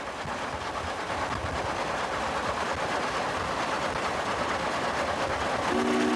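Union Pacific Challenger 4-6-6-4 articulated steam locomotive running at speed: a fast, dense stream of exhaust beats and running-gear noise that grows louder as it passes. Near the end its steam whistle sounds a steady three-note chord.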